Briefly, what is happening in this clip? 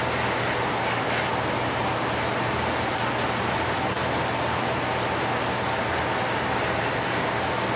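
Finish-soaked cheesecloth rubbed in quick, continuous strokes over a checkered wooden rifle fore-end, applying a coat of wood finish.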